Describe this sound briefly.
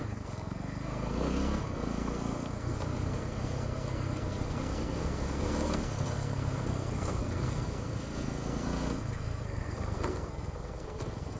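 Motorcycle engine running at changing revs while the bike is ridden along a rough off-road trail.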